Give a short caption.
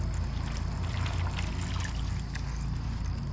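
Water lapping and trickling around a kayak hull over a steady low rumble.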